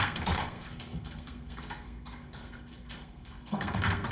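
Typing on a computer keyboard: runs of key clicks at first and again from about three seconds in, with a quieter pause between that leaves a faint steady hum.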